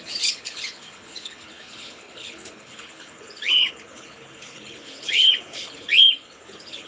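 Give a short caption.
A flock of caged lovebirds chirping: short, sharp, high-pitched chirps and chatter scattered throughout.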